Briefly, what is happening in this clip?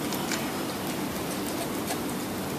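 A cat eating wet food and dry kibble from a stainless steel bowl.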